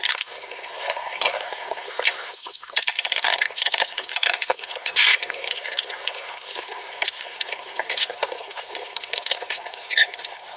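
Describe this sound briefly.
Glass bottles clinking and tapping against each other and on a tray as they are set down. A cloth rubs over the glass of a mirror and the dresser top in short strokes.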